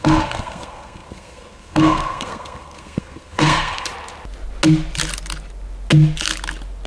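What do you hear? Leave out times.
Steel axe chopping into a large log, cutting scoring notches for hewing.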